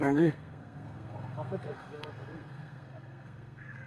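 A man's short spoken reply, then faint voices of people talking over a low, steady hum.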